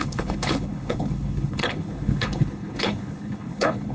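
A thin plastic bottle crackling and clicking in the hand as it is gripped, squeezed and tilted. It gives a string of sharp, irregular clicks, with a quick cluster in the first second and then one about every half second. The loudest click comes near the end.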